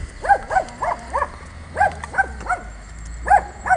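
A dog barking in high-pitched yaps, about nine short barks in loose groups of two or three.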